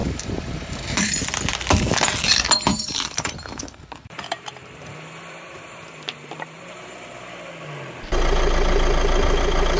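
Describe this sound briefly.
Car tyre rolling over a plate heaped with candy-coated chocolates: a dense run of sharp cracks and crunches as the candies and plate break.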